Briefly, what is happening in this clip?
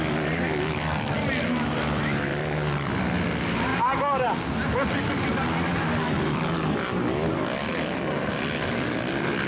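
Several motocross bikes racing, their engines revving over one another, with pitch constantly rising and falling as the riders open and close the throttle.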